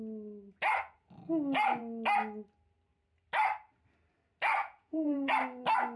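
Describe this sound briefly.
Jack Russell terrier barking playfully: about a dozen short sharp barks, with three longer calls in between that slide down in pitch.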